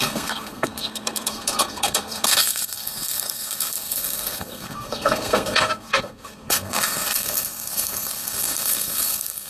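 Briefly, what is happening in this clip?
Electric arc welding a steel rod to a round steel disc.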